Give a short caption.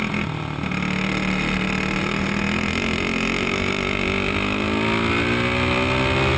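Dirt kart engine racing hard.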